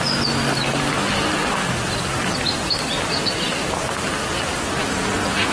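Garden ambience picked up by an action camera's built-in microphone while it is carried on foot: faint bird chirps, short and high, just after the start and again around the middle, over a low steady hiss, with a few soft footsteps or clicks.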